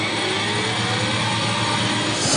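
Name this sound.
model turbine engine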